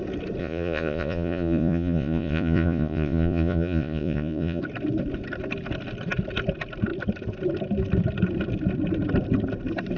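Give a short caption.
Underwater sound heard through the camera.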